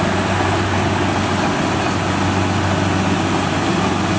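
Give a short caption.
Kubota rice combine harvester's diesel engine running steadily as the machine moves.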